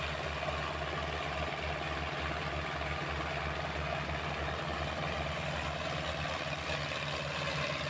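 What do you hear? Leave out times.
Sonalika DI 750 III tractor's diesel engine running steadily while the tractor sits deep in wet mud.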